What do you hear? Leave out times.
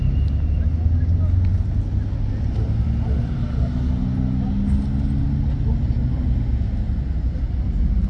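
Roadside ambience: a steady low rumble of vehicle engines and passing road traffic.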